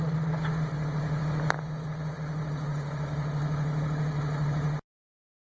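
Jeep Wrangler engine running steadily at low revs as it crawls over boulders, with one sharp click about one and a half seconds in. The sound cuts off abruptly about four and a half seconds in.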